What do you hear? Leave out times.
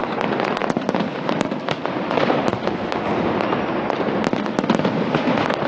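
Fireworks display: a dense, continuous barrage of bangs and crackling from aerial shells bursting.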